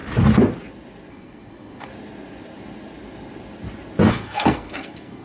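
Metal kitchen tongs clattering and knocking against a bowl of live blue crabs while trying to grab them, in two short bursts: one about half a second in and one near the end.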